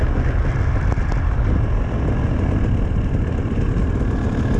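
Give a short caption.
Enduro dirt bike engine running under load on a rough gravel track, its revs rising and falling several times.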